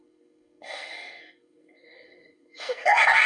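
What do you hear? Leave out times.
A person's voice.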